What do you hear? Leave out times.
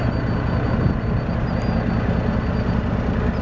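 2005 Peterbilt 379's heavy-duty diesel engine idling steadily.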